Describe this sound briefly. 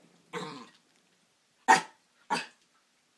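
Miniature pinscher growling in play: two drawn-out growls.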